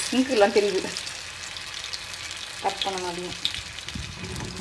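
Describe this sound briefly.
Batter-coated bread frying in hot oil in a pan.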